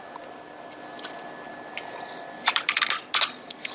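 Computer keyboard and mouse clicking: a few scattered single clicks, then a quick run of several clicks about three seconds in.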